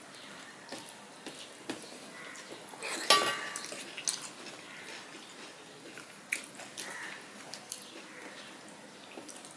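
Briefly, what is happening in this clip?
Fingers mixing rice and curry by hand in stainless steel plates: soft wet squelches and small scattered clicks against the metal.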